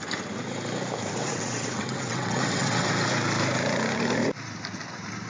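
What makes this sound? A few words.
ATV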